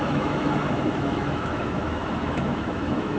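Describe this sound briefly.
Laden dump truck's diesel engine running, heard from inside the cab as it drives along a quarry track.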